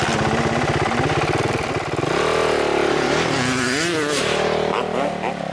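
Dirt bike engine running close by with a fast, even firing beat, then revving up and down from about two seconds in as the bike pulls away, fading near the end.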